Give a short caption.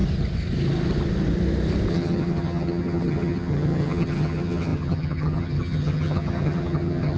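Go-kart engine running hard around the track, its note rising and falling through the corners.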